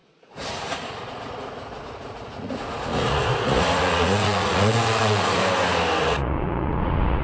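A two-stroke KTM dirt bike engine starts about half a second in and runs, then revs up in repeated rising sweeps, inside a concrete underground garage.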